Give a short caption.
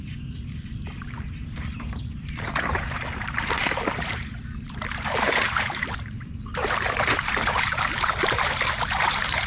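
Water splashing and sloshing beside a kayak over a steady low rumble.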